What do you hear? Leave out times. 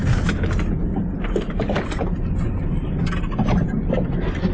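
A boat's engine running steadily at low revs, a low even hum, with scattered small knocks and clicks over it.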